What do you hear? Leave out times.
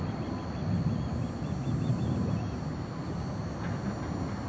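Distant rumble of Blue Angels F/A-18 Super Hornet jets flying in formation, swelling and fading several times. A bird sings two runs of quick repeated chirps over it.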